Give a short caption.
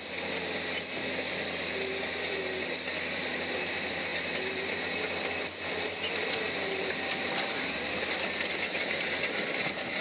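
Crawler bulldozer working: steady engine and track noise.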